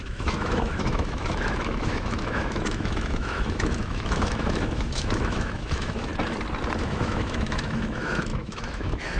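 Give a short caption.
Mountain bike descending a rough dirt singletrack: tyres rolling and the bike rattling and knocking over bumps, with clicking from the drivetrain.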